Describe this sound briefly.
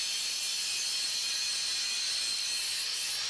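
Electric angle grinder running with a steady high whine.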